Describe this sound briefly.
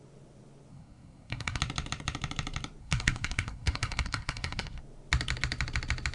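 Equalz Zer0.9 mechanical keyboard with a polycarbonate plate, Milk Gateron switch housings with Kailh Black stems, ePBT keycaps and no dampening, its keys pressed in quick bursts of clacking keystrokes with short pauses between.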